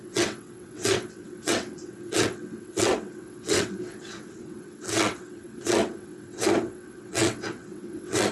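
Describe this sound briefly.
Kitchen knife chopping fresh herbs on a wooden cutting board.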